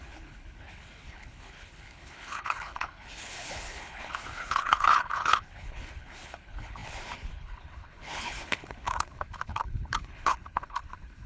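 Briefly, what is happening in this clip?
Close handling noises: rustling and scraping in bursts.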